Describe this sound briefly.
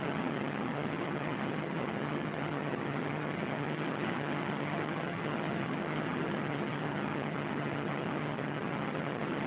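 River water flowing, a steady unbroken noise.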